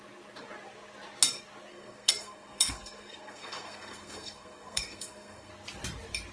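Training chopsticks clinking against a ceramic plate as a child picks up noodles: several sharp, irregular clinks, with a faint steady hum underneath.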